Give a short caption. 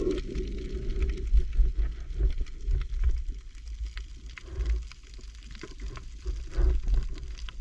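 Muffled water sloshing and gurgling, heard by a camera under water, over a steady low rumble with scattered faint clicks.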